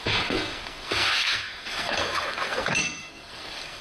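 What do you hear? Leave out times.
Fabric of a work jacket rustling and rubbing close to the microphone.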